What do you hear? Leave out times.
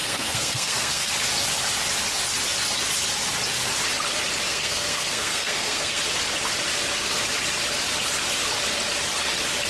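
Steady hiss of falling water, like rain.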